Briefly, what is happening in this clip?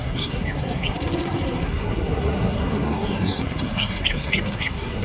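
Small birds chirping, many short falling chirps scattered through.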